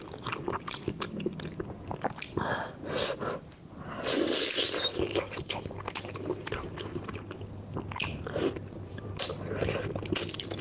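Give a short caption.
Close-up eating sounds of braised fish being bitten and chewed: wet mouth clicks and smacks.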